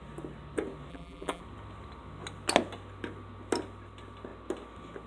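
Small metallic clicks and taps as hand tools work a circlip off the steel front axle of a riding mower. About two irregular ticks a second, the sharpest near the middle.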